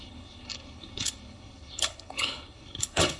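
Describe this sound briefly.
Light metallic clicks and clacks from a Ford 5.0 V8 timing chain tensioner being handled and its plunger pressed in.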